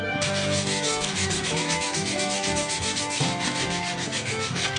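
A hand rubbing quickly back and forth over a plywood piece, like hand sanding, in fast even strokes of about nine a second that stop near the end.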